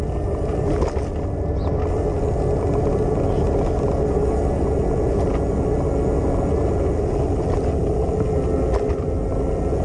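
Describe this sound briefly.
Steady low rumble and wind noise on a moving action camera, with a faint constant hum running under it.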